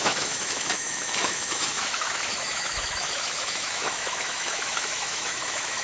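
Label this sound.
stream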